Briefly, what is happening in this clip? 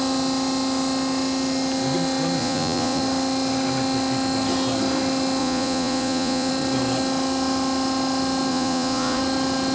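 Mazak QT-15N CNC lathe running with its chuck spinning: a steady machine hum with several constant whining tones.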